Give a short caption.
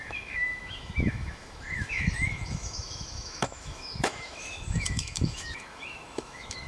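An axe chopping and splitting wood: single sharp chops into the wood at uneven spacing.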